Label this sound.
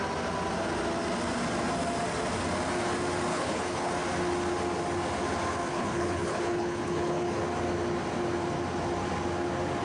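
train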